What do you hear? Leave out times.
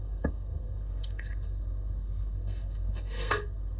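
Long serrated knife cutting through a baked sponge cake.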